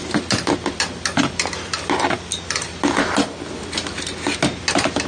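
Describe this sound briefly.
Irregular light clicks, clacks and knocks, a dozen or more scattered through, from a handheld tool being worked inside a cat cage to tuck in a blanket.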